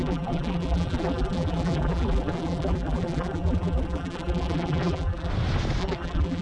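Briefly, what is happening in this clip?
Wind buffeting the microphone over a steady rush of water, as from a motorboat under way on a lake.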